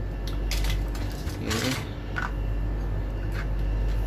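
A few light clicks and knocks as a USB cable and small objects are handled on a workbench, over a steady low hum.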